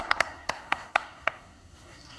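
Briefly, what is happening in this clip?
Chalk writing on a blackboard: sharp irregular taps in quick clusters as subscripted matrix entries are written, over a faint scratching.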